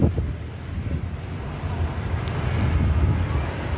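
Wind buffeting an outdoor microphone, a steady low rumble, over road traffic.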